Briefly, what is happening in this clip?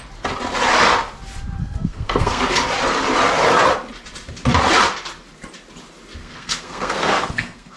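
Calf dung being cleaned off a barn floor by hand.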